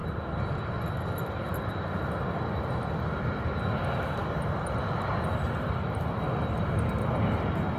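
Airplane passing overhead: a steady rumble with a thin high whine, swelling slowly and loudest near the end.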